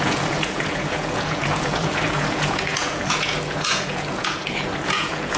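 Chicken curry simmering in a clay pot: a steady bubbling hiss with scattered small pops, while thick ground coconut paste is poured in.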